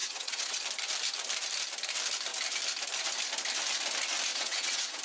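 Monotype composition caster running and casting type: a steady, rapid clatter of its mechanism.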